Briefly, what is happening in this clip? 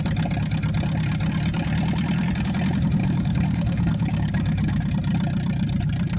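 1929 Ford Model A's four-cylinder flathead engine, in a doodlebug tractor conversion, running steadily.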